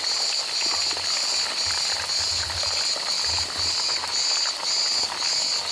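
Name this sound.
cicada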